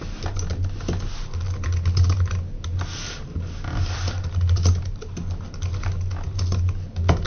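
Typing on a computer keyboard: a run of irregular key clicks, with a low steady hum underneath.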